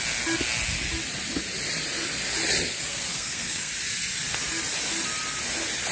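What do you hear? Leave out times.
Steady outdoor hiss.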